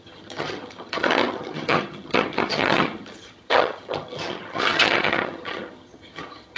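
Table football in play: a run of irregular sharp clacks and knocks as the ball is struck by the rod-mounted figures and bounces around the table, the loudest about one and a half and four and a half seconds in.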